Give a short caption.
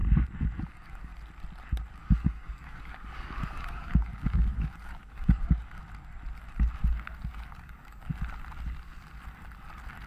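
Snowboard sliding and carving down a snow slope, a steady scraping hiss of the board on snow, with irregular low thumps and rumbles of wind buffeting the body-mounted camera's microphone.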